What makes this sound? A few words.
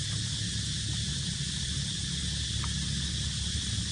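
ambient noise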